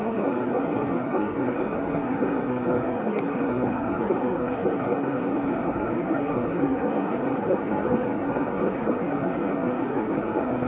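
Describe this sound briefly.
A steady mechanical hum made of many even tones, unchanging throughout, with a faint irregular crackle over it.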